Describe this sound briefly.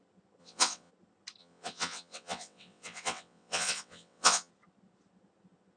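Computer keyboard being typed on.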